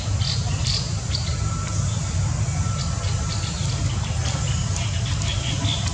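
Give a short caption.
Outdoor forest ambience: small birds chirping now and then, with short whistled notes, over a steady low rumble and a few faint clicks.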